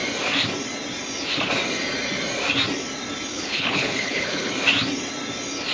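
Homemade model beam engine running on compressed air: the air hiss swells and fades in a steady rhythm about once a second as the piston cycles, over a steady low hum.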